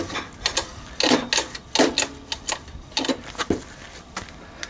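Irregular light clicks and knocks, a few a second, from someone moving about and handling things close by.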